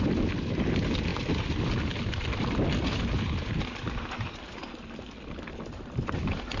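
Mountain bike descending a dirt trail: wind buffeting the handlebar-mounted camera microphone, tyres rumbling over dirt and leaf litter, and the bike rattling and clicking over bumps. It eases off for a couple of seconds past the middle, then a sharp knock as it picks up again.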